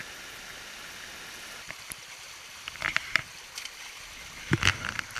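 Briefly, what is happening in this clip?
Creek water running over rocks in shallow riffles, a steady rushing hiss. Over it come close knocks and scrapes.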